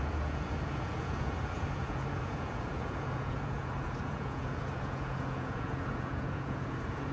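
Steady rumble of vehicle traffic with a low, even engine hum.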